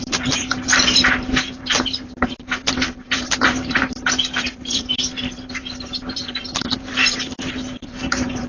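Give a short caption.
Birds chirping in short, scattered calls over a steady low electrical hum.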